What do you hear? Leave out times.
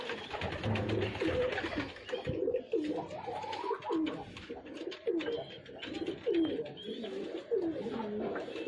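Fancy domestic pigeons cooing, a long run of repeated, overlapping coos.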